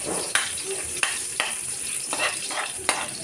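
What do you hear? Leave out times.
Chopped garlic and onion sizzling as they fry in a wok.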